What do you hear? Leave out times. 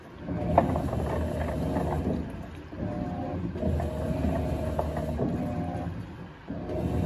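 Electrolux LTD06 top-loading washing machine in its wash cycle.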